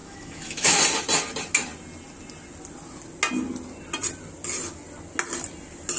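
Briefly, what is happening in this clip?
Metal cooking utensil scraping and knocking against a pan in several short bursts, over the steady sizzle of nimki frying in hot oil.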